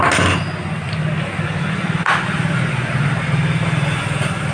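Steady low rumble of a running engine, with a short loud rush of noise just after the start and a single sharp click a little over two seconds in.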